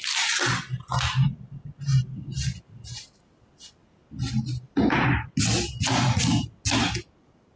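Writing on paper close to the microphone: short scratching strokes in two clusters, with a pause about three and a half seconds in and a louder run of strokes in the second half.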